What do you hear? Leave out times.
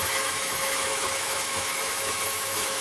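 VEVOR 1100-watt variable-speed portable band saw running steadily, its blade cutting through a round metal tube.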